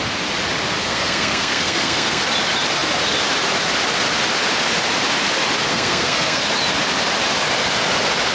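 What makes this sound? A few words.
weir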